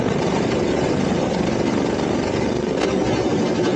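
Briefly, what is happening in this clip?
Helicopter noise: a Pantera (AS565 Panther) military helicopter's rotor and turbines running loud and steady while it hovers close overhead.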